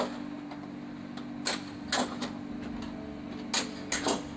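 A steady low mechanical hum with about half a dozen sharp clicks or knocks scattered through it.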